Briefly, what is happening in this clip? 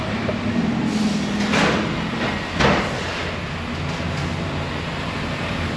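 Semi truck's diesel engine idling with a steady low hum, with several sharp metal clanks and knocks from handling the trailer's gear.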